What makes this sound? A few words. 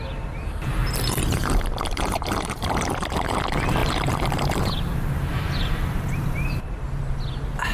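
paper wrapper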